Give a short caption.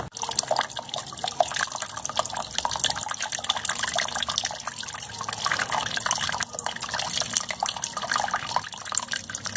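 Liquid trickling and splashing from a car's cooling system during a coolant drain and flush.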